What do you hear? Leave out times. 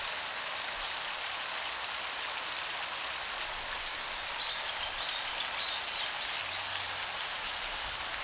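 Steady hiss of water through the whole stretch.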